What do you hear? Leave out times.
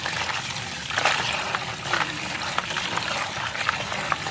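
Water pouring into a plastic basin and splashing as river prawns are washed in it by hand.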